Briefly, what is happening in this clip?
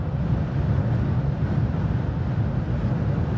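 Steady engine drone and road noise inside a truck cab at highway speed, strongest in the low rumble.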